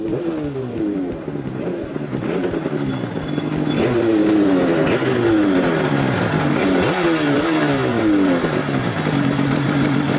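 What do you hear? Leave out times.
Yamaha RD500LC's water-cooled V4 two-stroke engine accelerating hard through the gears, its pitch climbing and dropping back at each shift.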